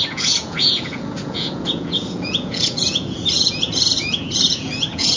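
Caged Chinese hwamei (họa mi) chirping: a fast run of short, high chirps, about three or four a second, with some short falling notes mixed in.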